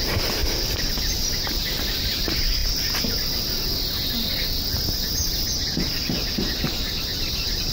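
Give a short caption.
Steady high-pitched insect chorus, an even unbroken drone, with a few faint knocks scattered through it.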